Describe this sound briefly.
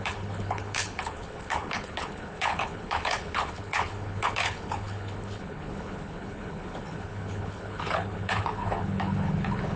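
Metal spoon beating a gram-flour batter in a glass bowl, with quick clinks of the spoon against the glass and soft squishing of the batter.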